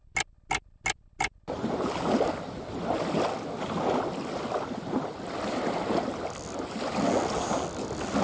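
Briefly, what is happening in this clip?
Small waves lapping and splashing against a lake shoreline, with wind gusting over the microphone.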